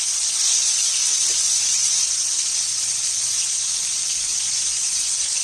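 Boneless fish pieces coated in spice paste frying in hot oil: a loud, steady sizzle.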